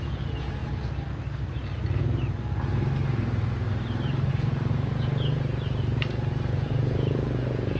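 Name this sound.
motor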